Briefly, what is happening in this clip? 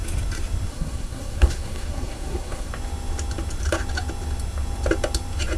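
Scattered light clicks and taps as small parts of a portable speaker are handled and fitted back together, over a low steady background rumble.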